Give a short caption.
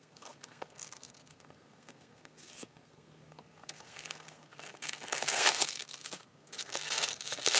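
Packing paper crinkling and rustling in irregular bursts as a new handbag is unwrapped and the tissue-paper stuffing inside it is handled.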